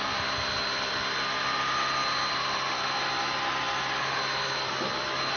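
Vacuum cleaner running steadily: a rushing hiss of air with a thin, even high whine over it.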